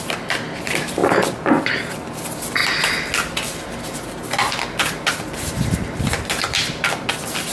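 A deck of oracle cards being shuffled by hand: a run of irregular soft clicks and flicks as the cards slide and tap against one another.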